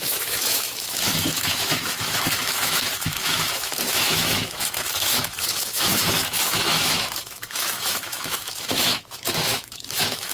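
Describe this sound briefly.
Paper wrapper crinkling and rustling as a burrito on it is handled.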